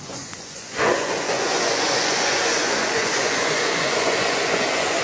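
Narrow-gauge steam locomotive venting steam: a loud, steady hiss that starts suddenly about half a second in.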